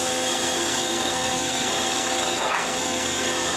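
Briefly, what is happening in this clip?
Jointer running with its cutterhead planing the face of a sipo mahogany board as it is pushed across.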